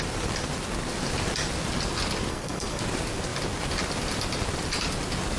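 A few faint, short clicks and taps as the plastic smart light switch and stiff copper wires are handled at the electrical box, over a low steady hiss.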